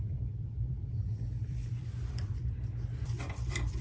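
A steady low rumble runs throughout. Near the end come a few light metallic clicks as a tool is worked on the column's clamp screws.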